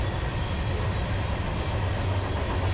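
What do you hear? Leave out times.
Freight train of gondola cars rolling steadily past: a constant rumble of steel wheels on the rails, with occasional light clicks over rail joints.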